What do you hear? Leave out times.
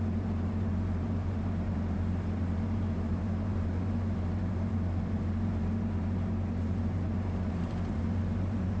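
Dennis Dart bus engine running at steady revs, heard from inside the passenger saloon as a constant low drone with no change in pitch.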